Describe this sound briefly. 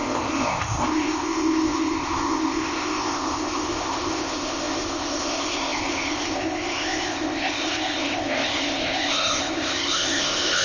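Small electric motors and gearboxes of radio-controlled construction models, a bulldozer and a dump truck, whining steadily at one pitch as they work in mud. The whine dips briefly a few times.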